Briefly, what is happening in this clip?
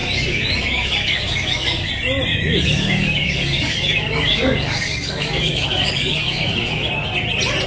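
A chorus of many caged green leafbirds (cucak hijau) singing at once: a dense, unbroken stream of fast, high chirps and trills, with a few lower sliding whistled notes rising out of it, and people talking underneath.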